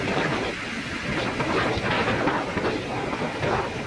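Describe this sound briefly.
Wind and road noise from travelling in a moving vehicle: a loud, uneven rushing with gusty buffeting on the microphone.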